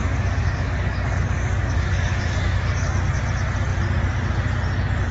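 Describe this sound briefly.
Outdoor ambience.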